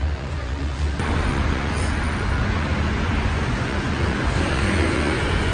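Steady road traffic noise, a low rumble of passing cars. About a second in there is a sudden change from a deeper, steadier vehicle rumble to a broader street hiss.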